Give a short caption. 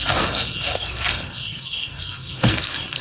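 Chicken calling.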